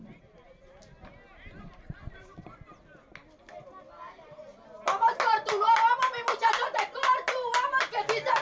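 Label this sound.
clapping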